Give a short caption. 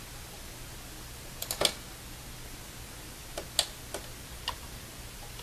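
Computer keyboard and mouse clicks.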